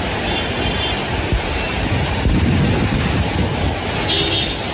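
Steady hiss of heavy rain and car tyres on a wet road, with wind buffeting the microphone and a couple of low bumps about halfway through.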